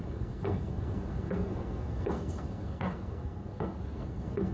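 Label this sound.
escalator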